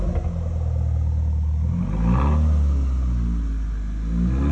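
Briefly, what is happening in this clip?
Haval F7's turbocharged four-cylinder engine through a tuned exhaust.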